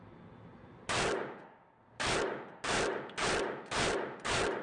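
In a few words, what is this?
pistol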